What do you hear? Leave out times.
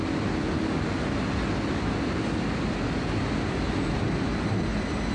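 Danhai light rail tram at the platform and starting to pull away after its doors close.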